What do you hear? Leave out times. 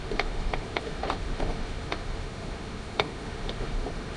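Irregular sharp clicks and knocks over a low, muffled rumble: a dirt bike crawling over rocks, picked up by the rider's helmet camera.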